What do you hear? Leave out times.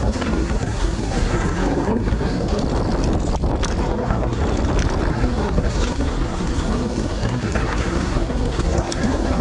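Steady wind rushing over an action-camera microphone and mountain-bike tyres rolling over a dirt trail during a descent, with light clicks and rattles from the full-suspension bike.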